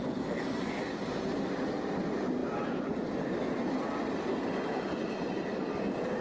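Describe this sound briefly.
Express-train passenger coaches rolling past as the train pulls away, with a steady rumble of wheels on the rails and some light clatter over the rail joints.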